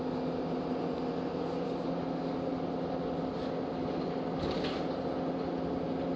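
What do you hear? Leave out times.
Optare Solo single-deck bus heard from inside the passenger cabin while driving.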